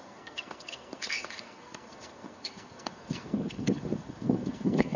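A few sharp pops of a tennis ball struck by rackets and bouncing on a hard court during a doubles rally, then loud irregular low rumbling thumps from about three seconds in.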